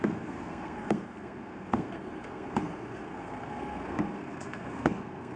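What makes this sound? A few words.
hammer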